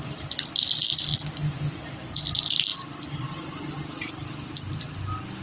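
Water splashing at a car wash in two short hissing bursts about a second and a half apart, over a low steady hum.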